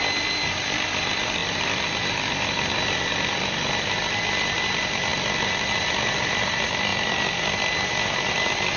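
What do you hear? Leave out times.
Corded electric drill driving a homemade reciprocating-saw attachment, its blade cutting through a wooden pallet board: a steady high whine.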